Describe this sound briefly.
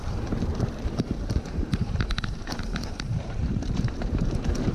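Wind buffeting the action camera's microphone during a fast mountain-bike descent, over the steady rolling of knobby tyres on packed dirt. Frequent short rattles and knocks come from the bike jolting over bumps.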